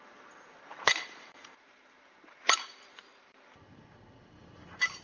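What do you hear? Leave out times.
A fastpitch softball bat hitting soft-tossed softballs.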